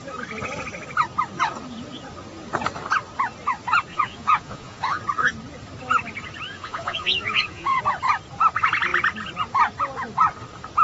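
A flock of small birds chirping, many short calls overlapping without a break, with a few buzzy runs of chattering calls mixed in.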